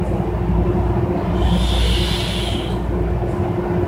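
A single breath, heard as a soft hiss of air lasting about a second and a half, over a low steady hum.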